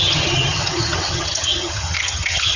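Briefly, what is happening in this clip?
Mustard seeds frying in hot oil in a kadai.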